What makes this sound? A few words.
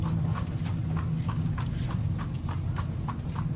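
horse hooves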